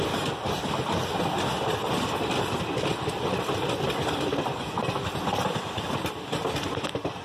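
Indian Railways passenger coaches passing close by, the steel wheels making a steady rumble with irregular clickety-clack clicks as they run over the rail joints.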